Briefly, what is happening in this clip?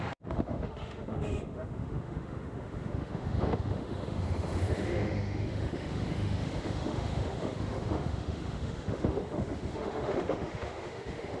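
Wind buffeting the microphone on a moving motorcycle, with engine and road noise underneath.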